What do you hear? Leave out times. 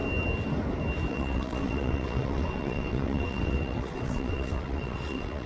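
Steady low rumble of road traffic.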